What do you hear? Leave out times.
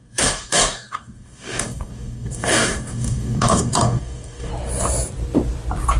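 Steel multi-tool pliers clicking and knocking against the metal socket cap and harp saddle of a table lamp.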